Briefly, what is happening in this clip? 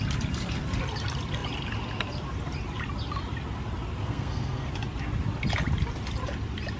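Water splashing and trickling in a large metal basin as raw oxtail pieces are rubbed clean by hand and lifted out dripping, with many small splashes.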